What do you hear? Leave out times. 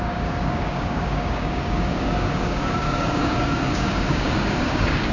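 S-Bahn electric multiple unit pulling away from the platform, its traction motors whining in several tones that climb steadily in pitch as it gathers speed over the rumble of wheels on rail.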